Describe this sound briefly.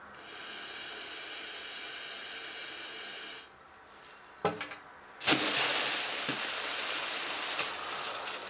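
Steady hiss of air.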